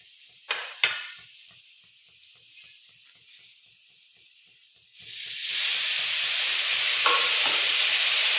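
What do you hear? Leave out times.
Onion and spice masala frying in oil in a steel kadai, stirred with a spatula.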